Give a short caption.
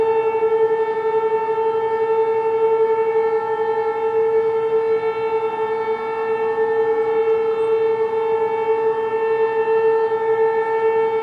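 Air-raid siren sounding a long steady wail, held at one pitch with a rich stack of overtones.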